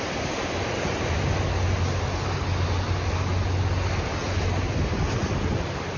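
A steady rush of waves on the shore mixed with wind, with a low rumble of wind buffeting the microphone through most of it.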